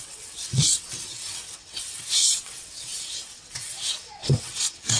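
A plastic-gloved hand rubbing oil over a ball of bread dough in a ceramic bowl: three short, soft rubbing swishes spaced about a second or two apart, with a few dull knocks of hand and dough against the bowl.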